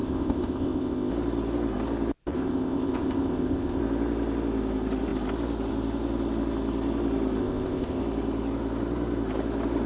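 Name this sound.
excavator engine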